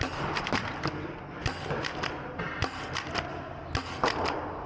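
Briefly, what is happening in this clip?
Nerf dart battle.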